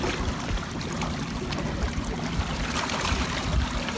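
Water washing and lapping against shoreline rocks, under an uneven low rumble on the phone's microphone, with a slightly stronger wash about three seconds in.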